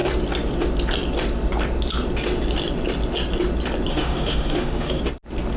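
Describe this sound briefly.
A person chewing mouthfuls of crunchy food.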